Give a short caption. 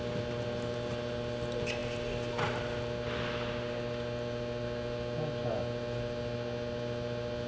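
Steady electrical mains hum with a stack of overtones throughout.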